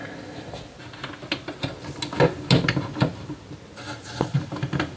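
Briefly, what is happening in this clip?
Scattered light clicks, taps and rustles as hands handle cables and a graphics card inside a metal PC case, while the card is worked into its slot.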